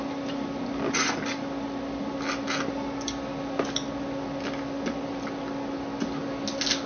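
Dungeness crab shells being cracked and picked apart by hand while eating: short, scattered crackles and crunches a second or two apart, a cluster of them near the end, over a steady hum.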